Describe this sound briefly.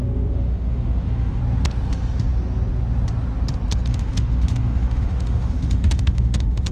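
Steady low drone of servers in a computer room, with computer keyboard typing in irregular runs of key clicks.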